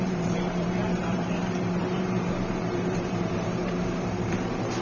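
MTR Tsuen Wan line M-Train heard from inside the carriage while running at steady speed: a constant rumble of wheels on track under a steady motor hum with a few held tones.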